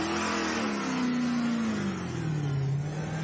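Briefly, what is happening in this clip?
Chevrolet Corvette V8 idling.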